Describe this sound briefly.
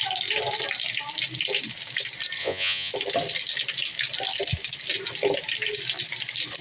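Chicken pieces shallow-frying in hot oil in a kadai: a steady sizzle crowded with small pops and crackles.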